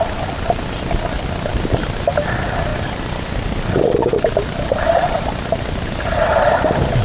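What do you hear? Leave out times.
Pool water heard through a submerged camera.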